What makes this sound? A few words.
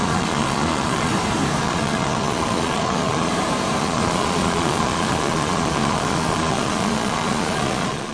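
hand dryer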